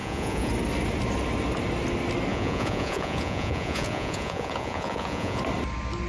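Pickup truck crawling over a rough, muddy forest trail: steady engine and tyre rumble with the body and load rattling, and several sharp knocks over bumps about three and four and a half seconds in.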